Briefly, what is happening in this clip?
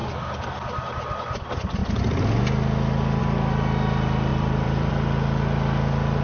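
Husqvarna zero-turn lawn mower engine running.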